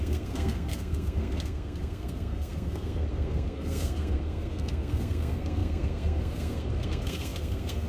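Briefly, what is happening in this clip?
Steady low rumble inside a moving Long Island Rail Road commuter train carriage.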